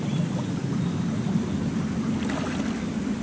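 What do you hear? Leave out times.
River water lapping and trickling right at the microphone as the camera drifts at the waterline: a steady low wash.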